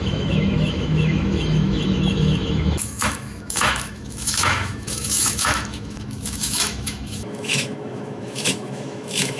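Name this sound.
knife chopping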